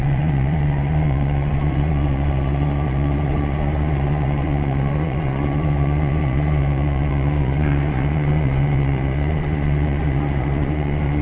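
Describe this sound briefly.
Steady low drone of a river passenger launch's engine running at an even pace.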